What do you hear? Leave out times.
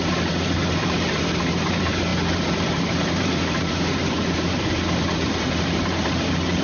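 Rice combine harvester running steadily while cutting, heard close up from the operator's seat: an even engine drone with a thin steady whine from the machinery above it.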